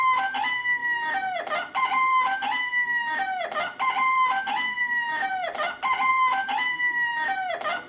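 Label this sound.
announcement machine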